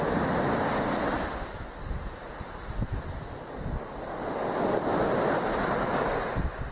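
Sea waves washing up a sandy beach: two surges of surf, one at the start and another about four and a half seconds in, with wind buffeting the microphone.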